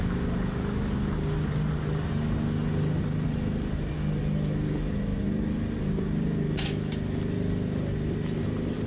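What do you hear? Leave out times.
City street ambience with motor traffic.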